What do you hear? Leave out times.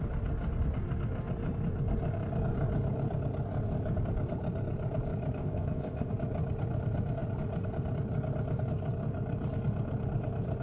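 Outboard motor running at a steady speed, heard close up at the stern as it pushes an inflatable boat along, an even drone that does not change.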